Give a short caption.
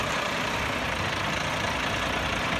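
Heavy truck's diesel engine idling steadily.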